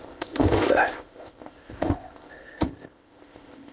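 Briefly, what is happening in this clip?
Things being handled.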